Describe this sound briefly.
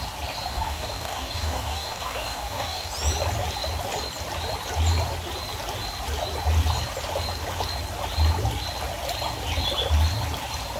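Creekside ambience: water trickling steadily.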